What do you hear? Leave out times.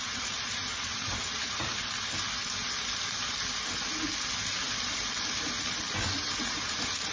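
Diced pork sizzling steadily as it fries in a wok.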